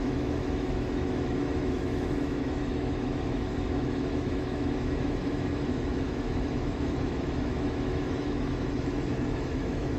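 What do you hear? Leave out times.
Diesel engine of a JCB Vibromax single-drum roller running steadily as the roller drives along a stone path, heard from the driver's seat as an even, unchanging drone.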